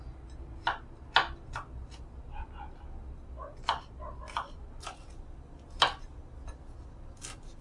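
A kitchen knife slicing garlic cloves and then chilies on a wooden cutting board. Each cut ends in a sharp tap of the blade on the board, about a dozen taps at an irregular pace.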